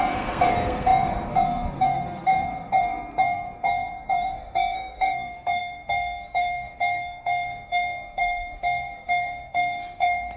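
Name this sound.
crossing bell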